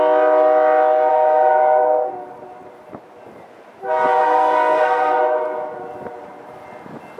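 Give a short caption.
Diesel locomotive air horn sounding four blasts of a several-note chord.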